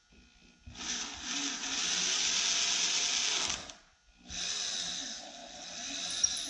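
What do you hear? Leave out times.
Electric drill boring holes through a fiberglass pop-top roof, running in spurts.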